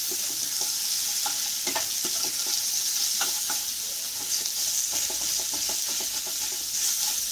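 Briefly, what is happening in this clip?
Boiled potato cubes, onion and spices sizzling in hot oil in a kadai, with a steady hiss, while a wooden spatula stirs them, giving irregular scrapes and knocks against the pan.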